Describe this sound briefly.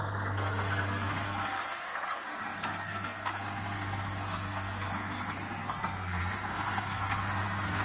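Diesel engines of a Komatsu D20P crawler bulldozer and a dump truck running steadily under load.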